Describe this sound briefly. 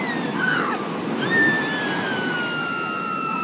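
Ocean surf washing onto the beach.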